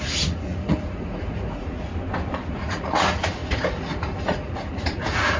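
A cardboard 2020 Panini Select mega box being handled and opened by hand: rustling and sliding, a sharp snap as the flap is pried open about three seconds in, then crackly rustling as the contents are pulled out near the end.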